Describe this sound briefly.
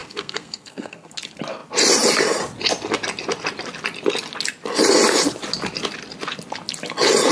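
A person eating noodles.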